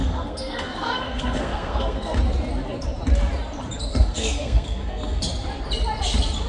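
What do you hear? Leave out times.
Basketball game on a wooden court in a large sports hall: the ball bouncing in irregular thumps amid people's voices, all echoing through the hall.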